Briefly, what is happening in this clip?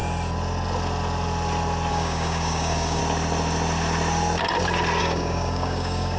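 Takeuchi TB014 mini digger's diesel engine running steadily under load while the arm and bucket work, with a whine from the hydraulics that shifts in pitch as the controls move.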